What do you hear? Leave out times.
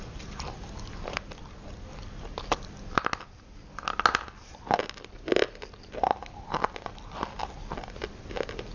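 Hard white chalk-like sticks being bitten and chewed close to a microphone: repeated sharp, crisp cracks as pieces snap off, with grinding crunches between bites.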